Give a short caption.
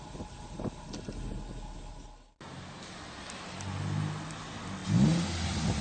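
A Jaguar XKR's supercharged V8 running at its quad exhaust tips with a low steady burble. After an abrupt cut, a Nissan 350Z's V6 is heard accelerating past.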